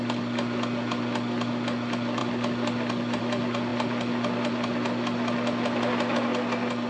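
Sewing machine stitching slowly, its needle ticking in an even rhythm over a steady motor hum. Near the end it speeds up with a rising whine and gets louder.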